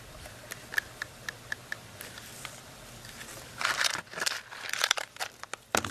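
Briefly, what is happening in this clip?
A steady low hum.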